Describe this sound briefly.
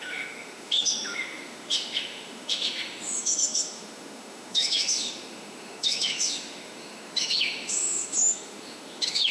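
Small birds singing and chirping.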